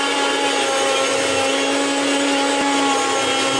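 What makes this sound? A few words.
food slicer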